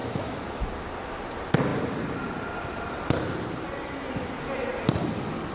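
Three sharp slaps of a body hitting the mat as an aikido partner is thrown and pinned, each a second and a half or so apart, over the hubbub of a large gym hall.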